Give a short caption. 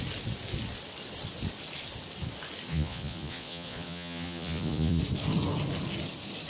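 Hail and heavy rain falling on a tiled patio, plants and a pool: a steady hiss, with low rumbles underneath.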